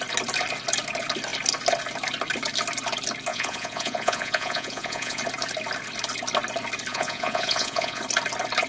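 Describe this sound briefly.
Aquarium air stone bubbling: a steady stream of air bubbles rising and breaking at the water surface, a continuous watery fizz with many tiny pops.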